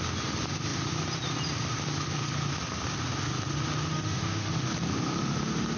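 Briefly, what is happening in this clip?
Heavy rain pouring down steadily on a wet city street, with car and motorcycle engines running and passing through the water on the road.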